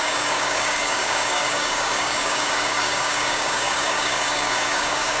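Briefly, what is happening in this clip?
Handheld dryer blowing steadily with a low hum, drying wet watercolour paint.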